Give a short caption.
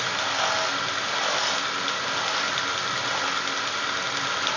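Wood lathe running with a steady hum while a hand chisel cuts a small spinning wooden spindle.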